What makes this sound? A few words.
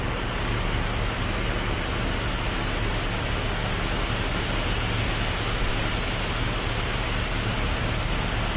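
cricket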